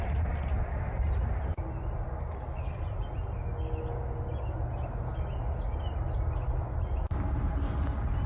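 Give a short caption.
Outdoor ambience: faint bird calls.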